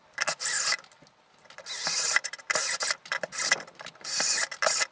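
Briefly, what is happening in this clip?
Step drill bit cutting holes through a plastic cabinet panel: repeated short bursts of scraping and rasping as the bit bites into the plastic, with brief pauses between them.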